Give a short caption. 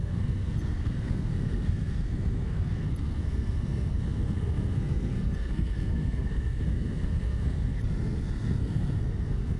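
Suzuki GSR250 motorcycle's 248 cc parallel-twin engine running at steady road speed while riding, a continuous low rumble without revving or gear changes.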